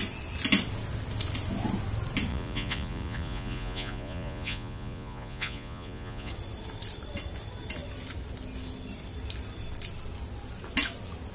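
A person eating rice by hand from a stainless steel plate: scattered sharp, wet clicks of chewing and lip smacking, with fingers scooping food and wiping across the steel plate. The loudest clicks come about half a second in and again near the end.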